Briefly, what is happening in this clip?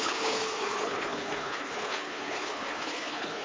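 Stock car racing engines running at speed on a short oval, loud and continuous, their pitch wavering up and down as the cars go through the turns and down the straights.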